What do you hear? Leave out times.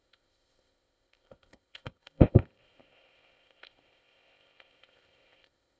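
Grease gun pressed against the opened head of a 1950s Western Auto Wizard ratchet while it is greased.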